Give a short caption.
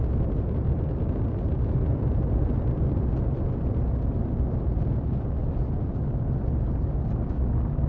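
Space Shuttle's solid rocket boosters and main engines firing during ascent: a loud, steady, deep rumble.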